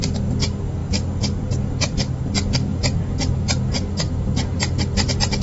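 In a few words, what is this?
pen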